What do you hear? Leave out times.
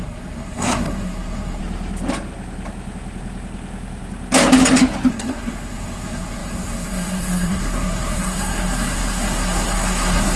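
Caterpillar backhoe loader's diesel engine running steadily, with scattered metallic clanks and knocks from the backhoe arm and bucket working.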